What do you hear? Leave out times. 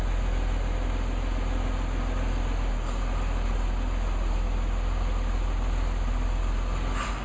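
Diesel engine of a large John Deere four-wheel-drive tractor running steadily as the tractor moves slowly, a deep continuous rumble with three brief clunks.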